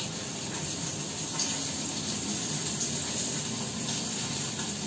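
Fish frying in hot oil in a steel wok, a steady sizzle.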